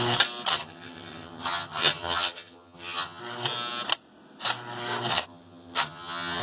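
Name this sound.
model train car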